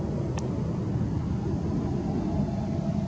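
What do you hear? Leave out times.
Steady low background rumble, like distant road traffic.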